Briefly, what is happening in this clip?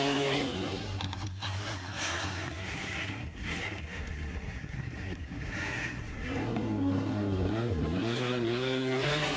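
Formula Offroad buggy's engine revving hard over and over, its pitch sweeping up and down in quick rises and falls as the paddle tyres spin through mud.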